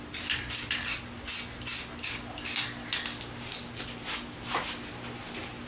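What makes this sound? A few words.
spray can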